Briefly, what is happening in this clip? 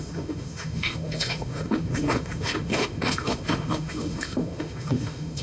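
Chewing and eating sounds of fried rice and noodles: scattered short, faint mouth clicks and smacks.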